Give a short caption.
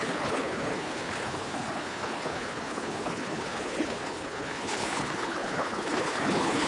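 Small waves washing on a rocky shore.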